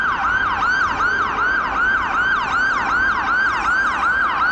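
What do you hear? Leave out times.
UK ambulance siren on a fast yelp from a Mercedes-Benz Sprinter ambulance, sweeping rapidly up and down in pitch over and over.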